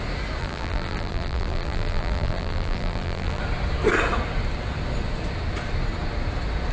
Walking in the street, Traffic Sound, Through a variety of different shops, Binaural recordings, Zoom H4n+ Soundman OKM II
Zhongshan District, Taipei City, Taiwan, 6 February 2014, ~14:00